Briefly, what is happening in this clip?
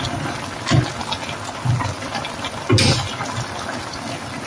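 Vegetables simmering in a frying pan with a low steady sizzle, broken by about six sharp knocks and taps of utensils against the pan.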